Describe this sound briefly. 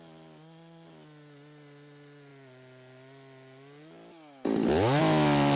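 Perla Barb two-stroke chainsaw warming up.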